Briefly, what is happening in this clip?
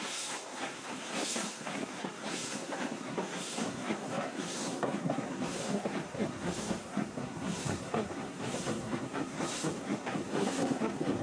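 Steam locomotive working a train at speed, heard from a carriage window.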